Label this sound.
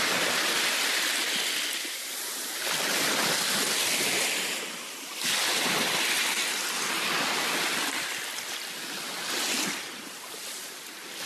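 waves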